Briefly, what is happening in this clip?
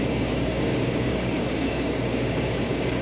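de Havilland Canada Dash 8-200's twin turboprop engines and propellers droning steadily on the landing approach, heard from inside the cockpit: a low humming tone over a constant airflow hiss.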